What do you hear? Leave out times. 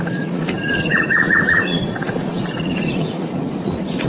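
Birds calling over a faint background hiss.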